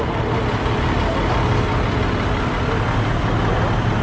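A fire engine's heavy engine running steadily with a low rumble as the truck rolls slowly past close by. A short steady tone cuts off just as it begins.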